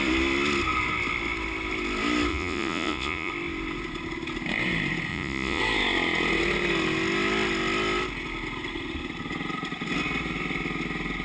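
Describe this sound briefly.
Dirt bike engine running under way, its pitch rising and falling with the throttle, with sharp rattles and knocks now and then.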